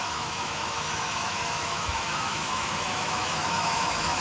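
Band sawmill running with no wood in the cut, a steady whir, with a soft knock about one and a half seconds in.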